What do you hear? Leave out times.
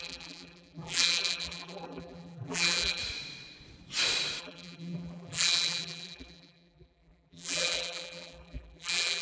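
A man's sharp, forceful exhalations, one with each technique of a taekwondo pattern.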